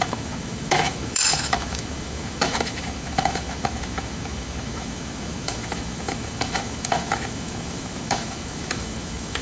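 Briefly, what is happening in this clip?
Fingernails picking at and peeling the liner off the double-sided adhesive tape on an iPad digitizer's frame: scattered faint clicks and ticks.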